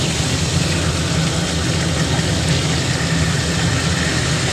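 Catla fish heads frying in hot mustard oil in a kadai: a steady sizzle with a low hum underneath, as the heads are turned over with a spatula.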